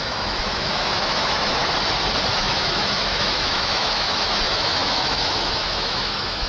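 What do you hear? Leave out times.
Ocean surf washing against a rocky shore: a steady rushing that swells a little mid-way and eases again, with a few small splashes.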